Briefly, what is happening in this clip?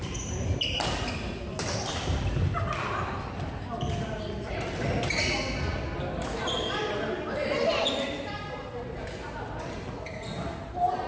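Badminton rallies in a large sports hall: rackets striking the shuttlecock as sharp clicks at irregular intervals, each ringing on in the hall's echo, with footfalls on the wooden court between them.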